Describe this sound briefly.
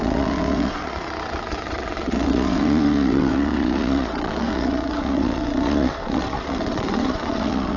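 Beta enduro motorcycle engine running under the rider, revved in repeated short surges of throttle as it works over rock.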